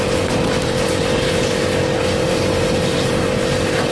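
Golgappa puris deep-frying in hot oil, a steady sizzle, with a slotted spoon clicking lightly against the pan twice about half a second to a second in. A steady hum runs underneath.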